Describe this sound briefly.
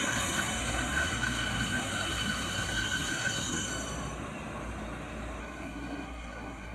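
Southeastern class 465 Networker electric multiple unit running into the station and slowing to a stop.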